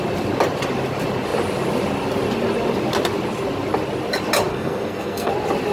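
Steady kitchen background din with several sharp, irregularly spaced knocks of a cleaver and meat on a thick round wooden chopping block.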